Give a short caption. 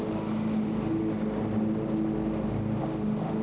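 Lawn mower engine running steadily at full throttle.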